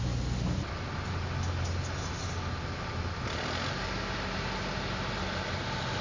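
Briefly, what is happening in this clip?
Engines of heavy construction machinery running steadily, with a low hum, the sound changing abruptly several times from one shot to the next.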